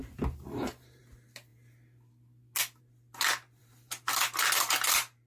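Sharp metallic clicks and clacks from a gas blowback airsoft AK being handled. A few single clicks come first, then a quick run of clacks about four to five seconds in.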